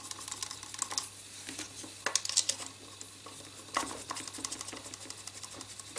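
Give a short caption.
Scattered light clicks and taps of hand-handled parts: a plastic motor support knocking against an acrylic base plate and small steel screws being fitted into their holes.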